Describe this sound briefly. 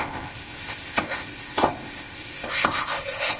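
Sliced potatoes and onions sizzling on the steel top of a Blackstone 22-inch griddle.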